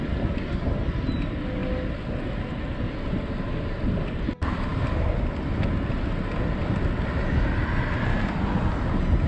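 Wind buffeting the microphone of a bike-mounted action camera while riding at about 20 mph, a steady low rumble that cuts out for an instant near the middle.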